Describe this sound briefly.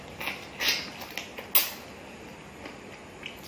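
Close-up eating sounds of chicken curry and rice eaten by hand: irregular wet smacks and clicks of chewing and lips, with fingers squishing the curry-soaked rice.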